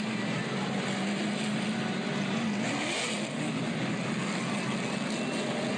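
Field of NASCAR stock cars racing past at speed, their V8 engines a loud, continuous drone, with one car passing close and loudest about halfway through.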